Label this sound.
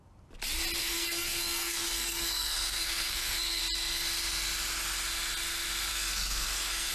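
drill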